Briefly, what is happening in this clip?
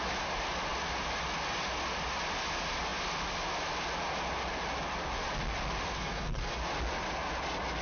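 Steady rushing wind noise on an action camera's microphone while riding.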